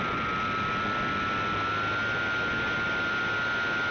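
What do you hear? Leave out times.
RC model airplane's motor and propeller running at full throttle, heard from on board.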